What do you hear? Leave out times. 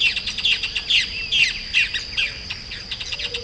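A chorus of wild birds chirping rapidly and without pause, with a steady high-pitched tone underneath.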